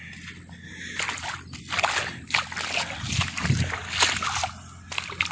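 Footsteps squelching and sloshing in wet river mud and shallow water: an irregular series of soft wet noises starting about half a second in.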